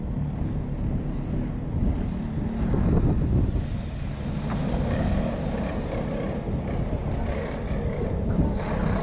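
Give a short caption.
Engine noise of a passing vehicle.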